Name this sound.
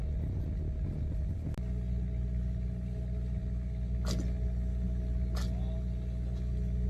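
boat engine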